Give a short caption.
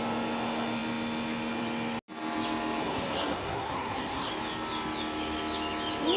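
A steady whirring hum with a drone of several even tones, like a small motor or fan, with small birds chirping in quick runs in the background.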